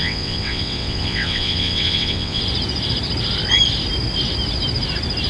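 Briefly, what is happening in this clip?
Small birds chirping and calling over a steady, high-pitched insect drone.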